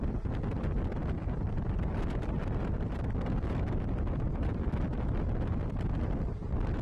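Heavy wind buffeting the microphone over the steady rumble of a passenger train running at speed, heard from on board.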